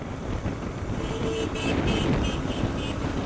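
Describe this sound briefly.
Single-cylinder Bajaj Pulsar 150 motorcycle cruising on a highway, with steady engine and riding noise.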